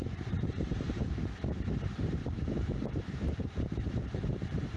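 hOmeLabs window air conditioner running with its fan on maximum, blowing cold air straight at the microphone: a loud, steady low rushing rumble that flutters unevenly.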